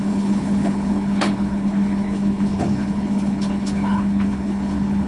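A steady low hum runs throughout. A sharp click comes about a second in, and a fainter knock follows about a second and a half later.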